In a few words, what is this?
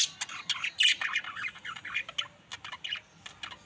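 budgerigar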